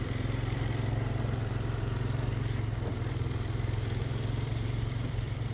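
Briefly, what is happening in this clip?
Four-wheeler (ATV) engine running under throttle as it is driven across grass.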